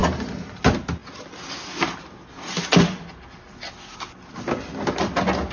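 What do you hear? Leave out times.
Kitchen handling sounds: a freezer drawer and a microwave oven door opening and shutting with sharp clacks.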